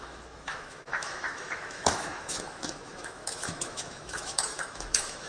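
Table tennis ball bouncing on the table and being struck by the bats: a series of sharp, irregular clicks, the loudest about one and a half seconds in.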